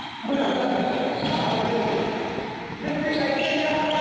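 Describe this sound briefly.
Voices echoing in a large sports hall, over the hits of rackets on a shuttlecock during a badminton rally.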